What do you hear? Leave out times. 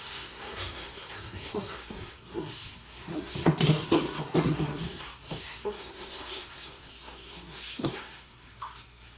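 Scraping and rustling of leftover food being scooped into foil trays.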